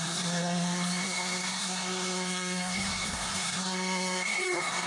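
Ridgid random orbit sander running steadily on PurpleHeart wood, its motor whine holding a constant pitch over the hiss of the pad on the surface, with a few low knocks about halfway through.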